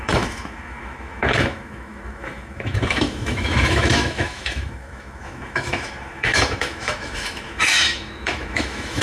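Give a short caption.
Dishes and a stainless steel pan clattering and knocking against the wire racks of a loaded dishwasher as they are handled: a long series of sharp knocks and clinks.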